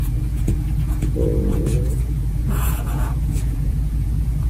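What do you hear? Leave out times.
Crayola felt-tip marker writing on paper: faint, irregular scratching strokes over a steady low hum.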